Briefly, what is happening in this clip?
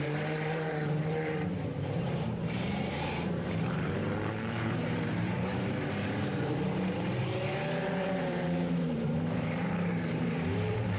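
Several front-wheel-drive race cars' engines revving up and down over one another as they race a figure-eight course. The pitch rises and falls constantly, with no let-up.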